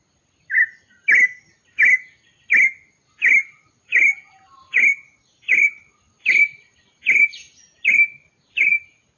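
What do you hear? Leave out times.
A bird calling.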